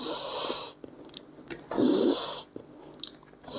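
Heavy, hissing breaths through the mouth, three of them about two seconds apart, as a person eating spicy food blows against the heat. Short wet chewing clicks come in between.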